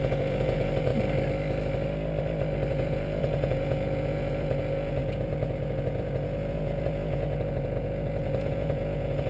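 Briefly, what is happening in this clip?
Small engine running steadily at one even speed.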